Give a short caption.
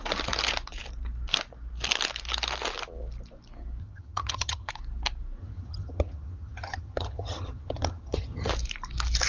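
Close-miked crunching and chewing of a chocolate-and-nut-coated ice cream bar, in irregular bites. Plastic wrappers crinkle now and then as packages are handled and torn open.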